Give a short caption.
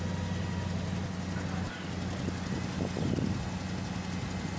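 The 2001 Dodge 3500's 5.9-litre gas V8 idling steadily, on a truck listed with an exhaust leak.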